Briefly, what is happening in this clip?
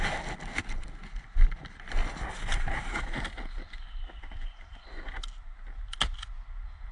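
Ghillie suit rustling and footsteps crunching on dry leaf litter as the wearer moves through brush and crouches down.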